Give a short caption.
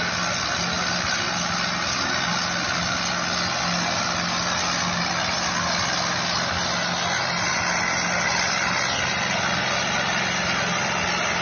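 Vintage farm tractor engine running steadily under load as it drags a heavy log across a field, its pitch holding even throughout.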